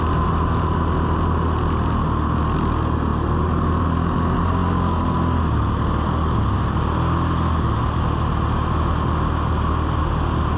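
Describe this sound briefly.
Can-Am Outlander XMR 1000R ATV's V-twin engine running steadily under way at cruising speed.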